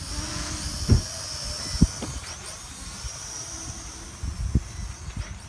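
Small multirotor drone flying overhead, its electric motors and propellers giving a steady high whine that bends in pitch a few times as it manoeuvres. Wind rumbles on the microphone, with three low thumps: about a second in, about two seconds in, and near five seconds.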